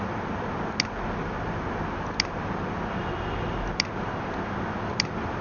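Computer mouse clicking about six times, single sharp clicks roughly a second apart, over a steady background hiss and low rumble.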